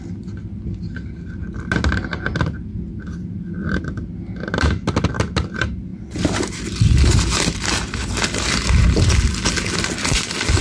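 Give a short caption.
Thin plastic shop bag crinkling and tearing as it is ripped off a cardboard box, in irregular rustles and sharp rips.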